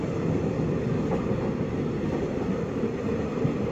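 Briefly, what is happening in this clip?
Stainless-steel passenger coaches of a train rolling past, with a steady rumble and clatter of wheels on the rails.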